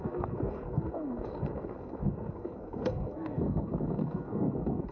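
Onewheel GT S-series electric hub motor whining while climbing a dirt trail, its pitch dipping and shifting with speed, over tyre rumble on dirt and wind buffeting the microphone.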